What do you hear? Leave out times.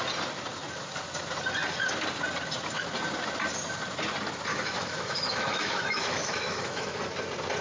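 Tracked hydraulic excavator at work: diesel engine running, with scattered metallic clanks and short squeals from its steel tracks and bucket, over a steady rush of flowing canal water.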